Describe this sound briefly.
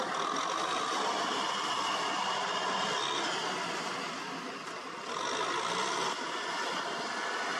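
Kubota M6040 SU tractor's diesel engine working under load as it pulls a tiller through deep mud. It runs continuously, swelling and easing off several times.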